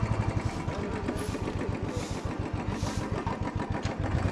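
Royal Enfield Bullet 350 Standard's single-cylinder engine running at low revs as the bike rolls slowly, with an even, rapid thump.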